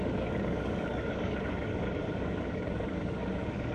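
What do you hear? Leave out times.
Boat engine running steadily: a continuous drone with a faint steady hum over it.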